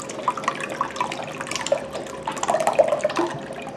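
Evaporated milk pouring from two church-key-punched cans into a glass mixing bowl of beaten eggs, an irregular trickling and splashing.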